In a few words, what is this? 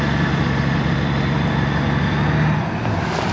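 motorcycle engine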